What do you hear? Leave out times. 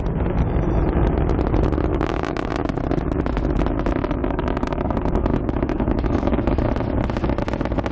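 Rocket engines during ascent, heard from the ground: a steady, crackling rumble with a slowly shifting hollow tone, fading slightly as the rocket climbs away.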